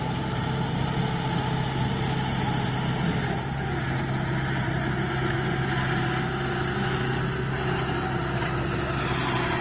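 Kubota DC70 combine harvester's diesel engine running steadily as the machine travels on its rubber tracks: a loud, even low drone.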